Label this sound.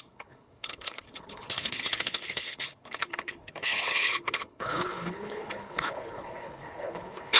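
circular saw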